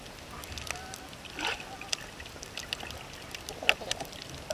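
Underwater ambience heard through a submerged action camera's housing: many scattered sharp clicks and crackles over a low rumble, with a couple of short wavering squeaks about a second and a half and about four seconds in.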